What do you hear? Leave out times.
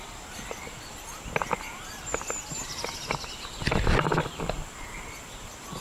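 Footsteps climbing concrete stairs: scattered short knocks and scuffs.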